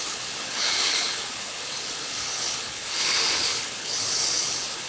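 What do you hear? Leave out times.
A person breathing slowly and softly.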